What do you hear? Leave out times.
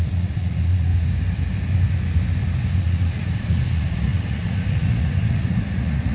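Antonov An-12's four turboprop engines running as the aircraft taxis: a steady low drone with a thin, steady high whine above it.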